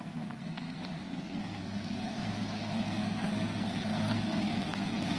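Wagon wheels rolling on asphalt: a steady low rumble that grows gradually louder as the wagon comes closer.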